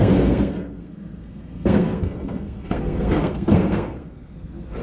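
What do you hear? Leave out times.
A sheet-metal GrillMaster gas grill being closed, shifted and loaded: repeated clanks, rattles and knocks of its loose metal lid, shelves and body.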